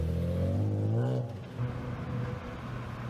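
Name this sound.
car engine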